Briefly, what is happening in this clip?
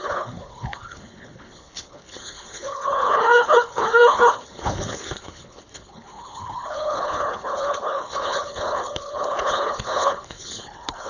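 Chickens clucking.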